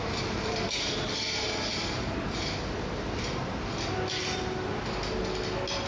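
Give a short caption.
Light metallic clicks and scrapes from a round-knob (cylindrical) door lock being handled as its cover cap is worked loose.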